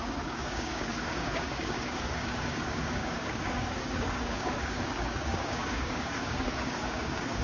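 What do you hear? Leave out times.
Running water trickling steadily, as from a garden stream feeding a pond.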